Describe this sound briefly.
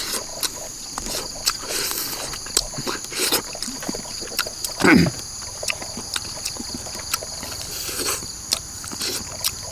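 Close-up eating sounds: chewing and lip-smacking with short clicks as barbecued duck meat is pulled off the bone and eaten by hand.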